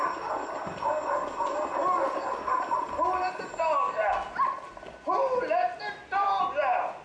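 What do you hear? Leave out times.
A voice making wordless or unclear sounds.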